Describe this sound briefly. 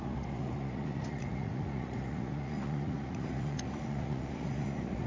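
Interior running noise of an electric express train cruising on elevated track.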